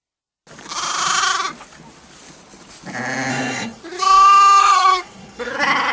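Sheep bleating: four separate bleats, the first about half a second in. The third is the loudest and the clearest, a held baa at a steady pitch.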